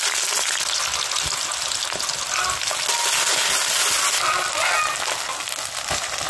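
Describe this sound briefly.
Metal pestle pounding green chillies and garlic in a metal mortar bowl.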